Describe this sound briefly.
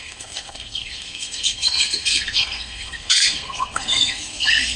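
A flock of rainbow lorikeets chattering and screeching in sharp, high bursts, with a few very loud shrieks among them.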